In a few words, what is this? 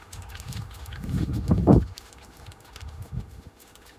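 pouring water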